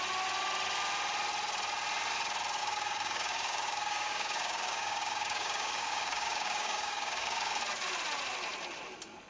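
Chinese mini lathe running in high gear, its motor and headstock drive whining and running smoothly. The pitch rises at the start as the speed is turned up, holds steady, then falls as the spindle spins down about eight seconds in, with a click near the end.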